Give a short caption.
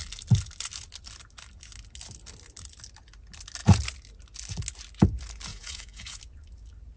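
Cat crunching dry food from a ceramic bowl, with faint crackly rattling and scattered clicks and knocks.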